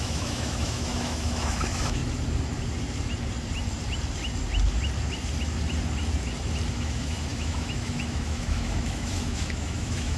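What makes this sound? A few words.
bird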